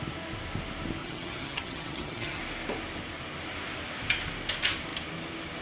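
A few sharp plastic clicks and knocks, one near two seconds in and a quick cluster later, as a black plastic bracket is handled and fitted onto a motorcycle's rear frame. Under them runs a steady mechanical hum.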